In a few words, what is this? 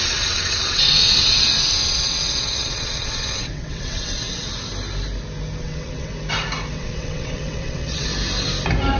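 polishing wheel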